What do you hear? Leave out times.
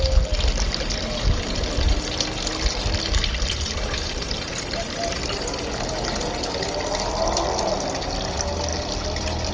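Steady trickle of running water.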